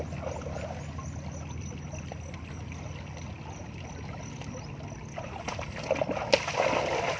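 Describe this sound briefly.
Shallow muddy water trickling and splashing around bare feet wading through a flooded rice paddy.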